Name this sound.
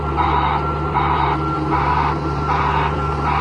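excavator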